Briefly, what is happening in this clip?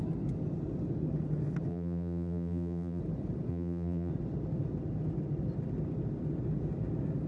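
Steady cabin noise inside an Airbus A321 in flight: a low, even roar of the engines and the airflow past the fuselage, with a deep hum running through it.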